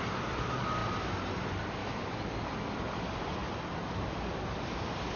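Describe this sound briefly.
Freight cars rolling steadily over a steel girder trestle: a continuous rumble of steel wheels on rail.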